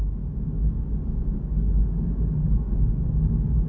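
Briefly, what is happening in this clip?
Car engine and road noise heard from inside the cabin while driving slowly: a steady low rumble that eases off briefly a couple of times.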